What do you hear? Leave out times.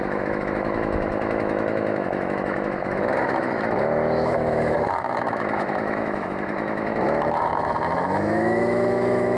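Stihl FS 55 brush cutter's two-stroke engine running at high revs while its nylon line head cuts tall grass.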